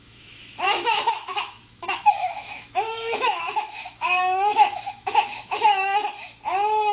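Baby laughing in a string of high-pitched squealing giggles, starting about a second in, the last one a long rising-and-falling squeal.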